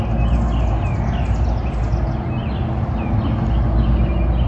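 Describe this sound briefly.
Birds chirping over a steady low rumble.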